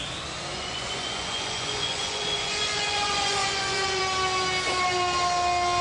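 A machine whine made of several pitched tones that comes in at the start, drifts slowly lower in pitch and grows gradually louder.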